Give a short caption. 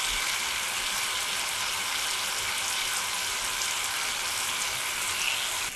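Cannoli shells frying in hot oil in a frying pan.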